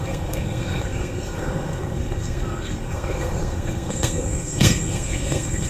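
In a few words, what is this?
digging tool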